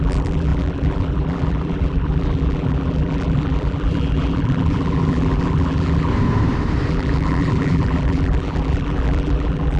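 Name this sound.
traffic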